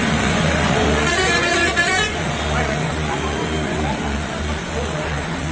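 Diesel engines of Hindustan tractors hauling loaded sugarcane trolleys, running with a slow, even chug of about three beats a second. A horn sounds for about a second, starting a second in, and voices are heard in the background.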